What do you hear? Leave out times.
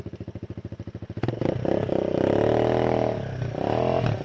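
Kawasaki KLX dirt bike's single-cylinder four-stroke engine running at a steady lower level.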